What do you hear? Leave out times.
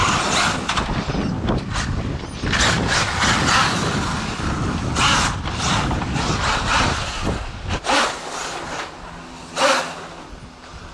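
Steady rushing rumble of movement along a wooden boardwalk, with wind on the microphone.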